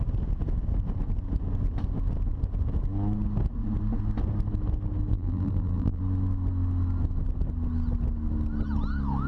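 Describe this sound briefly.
Supercharged four-cylinder engine of an R53 Mini Cooper S with a straight-piped exhaust, heard from inside the cabin: revs fall as the car slows.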